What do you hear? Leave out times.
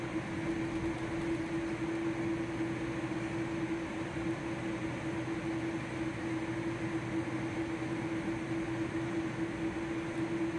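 Airliner cabin noise while taxiing: a steady rush of ventilation air with a constant hum from the engines at idle, unchanging throughout.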